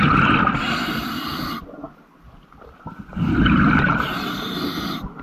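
A diver breathing underwater, two long noisy breaths about a second and a half apart, each with bubbling and rushing hiss.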